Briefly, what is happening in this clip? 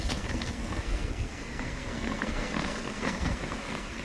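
Mountain bike riding fast down a dirt singletrack: tyre noise on the dirt, with the bike rattling and clicking over bumps and rocks and wind rumble on the microphone.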